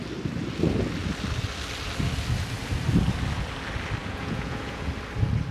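Wind on the microphone outdoors: an uneven low rumble that swells and eases in gusts, over a faint hiss.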